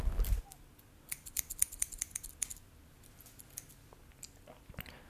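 Small metal scissors snipping close to the microphone in quick crisp clicks. The snips follow about a second of loud low rumble from handling right at the microphone.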